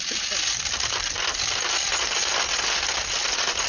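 A mass of coins pouring and clinking, fading in over the first second and then running on steadily, with a thin high tone above it.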